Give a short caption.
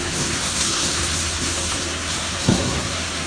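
D&S Super 5000 in-bay automatic car wash spraying water over a car: a steady hiss of spray over the steady hum of the machine's motors.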